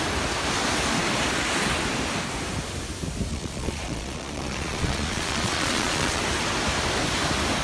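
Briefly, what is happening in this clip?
Ocean surf washing onto the beach, with wind on the microphone.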